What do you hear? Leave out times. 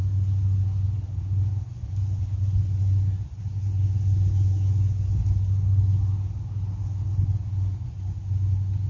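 Wind buffeting the microphone in an open field.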